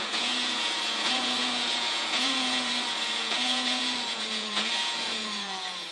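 Rear-wheel-drive Ford Fiesta rally car's engine heard from inside the cabin, running hard at fairly steady high revs with small dips in pitch, then sinking in pitch near the end as the car slows. Loud road and cabin noise throughout.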